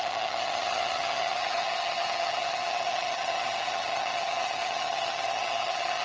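Bergmann 2-in-1 vacuum cleaner and tyre inflator running in air-compressor mode, its small electric compressor pumping a car tyre up toward 30 PSI with a steady, high-pitched whine.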